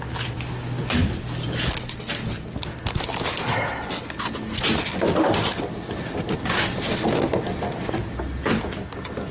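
Irregular knocks, scuffs and rustles of someone moving about and handling things in a small, cluttered boat cabin, over a faint low hum.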